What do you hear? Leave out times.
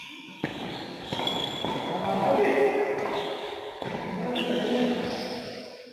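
Badminton rally in a large indoor hall: rackets striking the shuttlecock.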